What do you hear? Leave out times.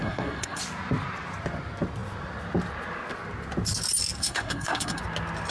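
Keys jangling on a key ring.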